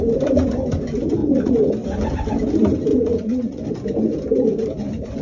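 Several racing pigeons cooing at once in a loft, a continuous overlapping warble, with scattered light clicks.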